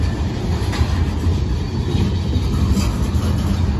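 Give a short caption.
Covered hopper cars of a freight train rolling past, with a steady low rumble of steel wheels on the rails and occasional clicks as the wheels cross rail joints.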